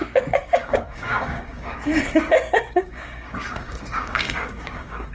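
Dog giving short, high excited whines and yips in two quick clusters, about half a second in and again from about two to three seconds in.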